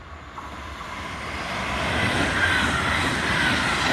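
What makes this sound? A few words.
train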